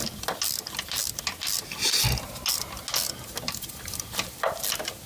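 Hand ratchet clicking in short back-and-forth strokes as a new spark plug is tightened by hand, with the light clink of the socket and extension, and one slightly louder knock about two seconds in.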